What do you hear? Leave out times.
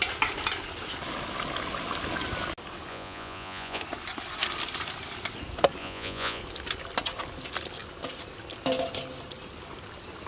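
A pot of curry simmering and sizzling over a wood fire.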